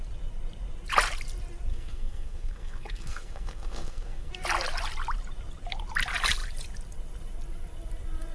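Stream water splashing and trickling in three short bursts as a pig's head is washed by hand, over a steady low rumble.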